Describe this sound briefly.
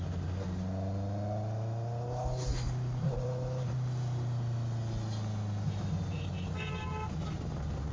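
Sport motorcycle engine running at riding speed.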